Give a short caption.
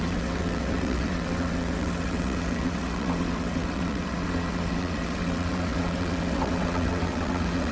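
Case CX210D excavator's diesel engine running steadily under working load as the boom and tiltrotator bucket move, with a steady drone and a faint high whine over it.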